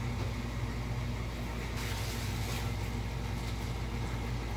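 Breaded chicken breast frying in oil in a nonstick skillet on an industrial gas stove: a soft sizzle over a steady low hum, the sizzle brightening briefly about two seconds in.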